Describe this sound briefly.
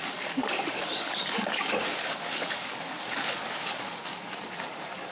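Long-tailed macaques making short, scattered grunts and squeaks.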